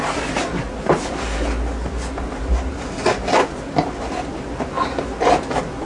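Scissors cutting and scraping at packing tape on a cardboard shipping box: irregular short scrapes and clicks as the tape is worked open.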